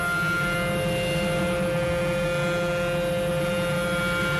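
Steady mechanical whine with a low rumble, from a running motor, holding one pitch throughout.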